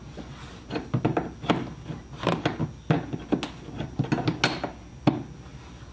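Steel wrench clinking and knocking against a nut as it is turned in short strokes and refitted, snugging down a horn push button. Irregular sharp metallic clicks, about two or three a second, stopping about five seconds in.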